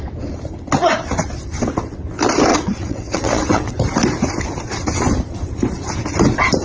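A taped cardboard parcel being torn open by hand: irregular tearing, scraping and rustling of cardboard, tape and packaging, with a few sharp clicks.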